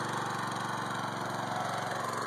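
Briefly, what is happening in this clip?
Predator 173 cc single-cylinder four-stroke engine running steadily under an electrical load of about 360 watts, belt-driving an alternator.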